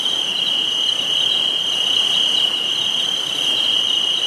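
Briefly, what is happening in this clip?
Crickets trilling: one steady, unbroken high trill.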